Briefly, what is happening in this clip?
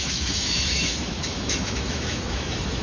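Norfolk Southern freight train rolling past: a steady rumble of cars and wheels on the rails, with high-pitched wheel noise that swells and fades several times.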